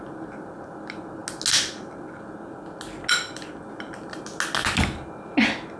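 Steamed rock lobster shell being cracked and pulled apart by hand: a few sharp cracks and snaps, the loudest about one and a half seconds in and a quick cluster about four and a half seconds in.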